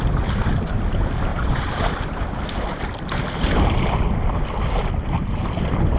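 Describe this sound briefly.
Wind buffeting the microphone over choppy seawater slapping against a kayak hull, a steady rushing noise in rough sea conditions.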